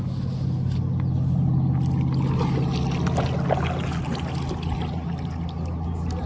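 A small boat motor humming steadily as the kayak moves forward, with light water splashing and ticking against the hull.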